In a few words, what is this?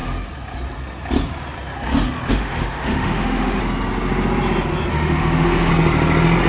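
truck engine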